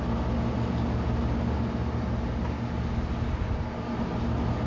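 Steady low mechanical hum of a running motor, such as room air-handling equipment, holding an even pitch and level throughout.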